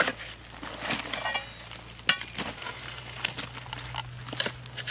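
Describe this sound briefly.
Boots crunching on gravel, with scattered knocks and clinks of stone, wood and an iron pry bar as a heavy stone block is levered up over a wooden block.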